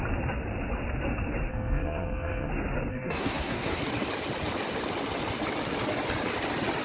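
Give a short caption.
Small mountain stream rushing and splashing down a steep, rocky cascade: a steady noise of running water.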